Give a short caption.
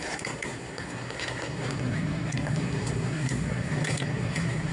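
Small hand wrench clinking against metal in irregular sharp clicks as it tightens the mounting bolt of a camshaft position sensor, over a steady low hum.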